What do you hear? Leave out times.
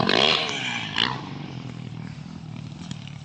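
Motocross dirt bike engine revving up and down through the gears.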